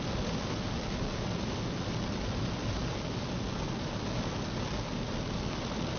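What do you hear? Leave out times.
Loud, steady rushing noise of a car driving through rain and water spray.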